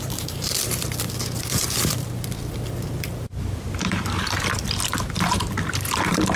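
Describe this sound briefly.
Hands squeezing clear slime, with sharp wet pops and clicks as air pockets burst.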